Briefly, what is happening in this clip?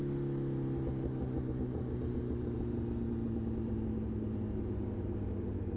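Sport motorcycle engine pulling through the gears.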